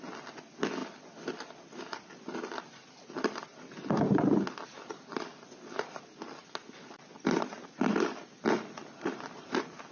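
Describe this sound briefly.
Dry white chalk pieces being bitten and chewed, crisp crunches coming at an irregular pace.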